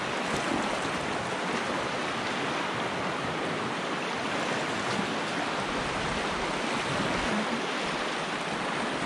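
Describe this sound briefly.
Whitewater of river rapids rushing steadily around an inflatable packraft.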